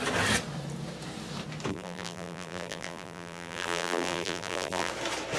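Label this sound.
packing foam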